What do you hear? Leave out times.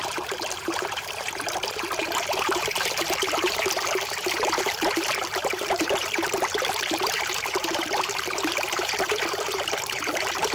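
Thin stream of water pouring from a pipe spout into a small tank through a hole in its top, splashing and trickling steadily without a break; the tank is full and overflowing.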